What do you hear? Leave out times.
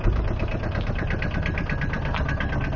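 Aixam Mega Multitruck's small Kubota two-cylinder diesel engine idling with a steady, even clatter.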